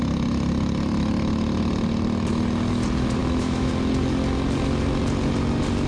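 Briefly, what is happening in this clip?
Briggs & Stratton 206 kart engine, a single-cylinder four-stroke, running loud and steady, its pitch drifting slowly up and down.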